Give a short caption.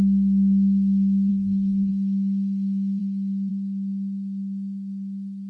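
One low, steady, pure tone that fades slowly away.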